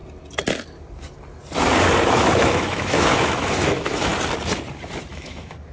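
A die-cast toy car clicks once as it drops into a plastic bowl. About a second later a hand rummages through a bin of small plastic balls, a loud clattering rustle that lasts about three seconds and fades out.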